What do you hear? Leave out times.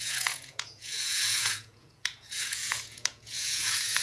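Small hobby servo whirring through its gears in short bursts, over and over, as it swings the front wheels of a DIY RC truck left and right through a tie-rod linkage, with clicks in between.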